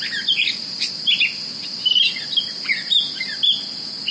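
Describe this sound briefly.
Outdoor nature ambience: a steady, high-pitched insect trill like crickets.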